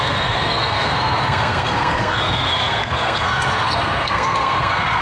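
Busy indoor volleyball hall din: many voices chattering, volleyballs being hit and bouncing on the courts, and a few short high squeaks, all echoing in the large hall.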